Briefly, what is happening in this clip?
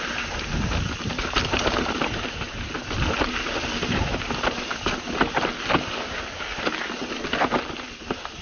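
Mountain bike riding fast down a rocky dirt trail: wind buffeting the microphone with a low rumble, while the tyres crunch over gravel and the bike clatters and rattles over rocks in many short knocks.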